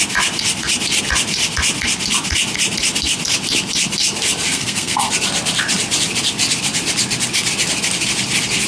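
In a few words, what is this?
hair brush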